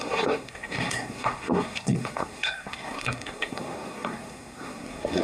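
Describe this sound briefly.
Chopsticks knocking and scraping in a porcelain bowl of sauced sheep-tail fat.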